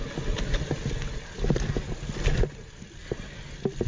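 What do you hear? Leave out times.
Commencal Meta AM 29 mountain bike riding down a dirt forest trail: tyres rumbling over the ground, with frequent sharp knocks and rattles from the bike over bumps and roots.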